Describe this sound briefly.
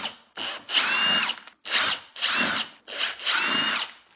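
Ridgid cordless drill-driver backing out screws from a shop vac's fan housing, run in about six short trigger bursts, each a rising whine. The last one winds down with a falling whine.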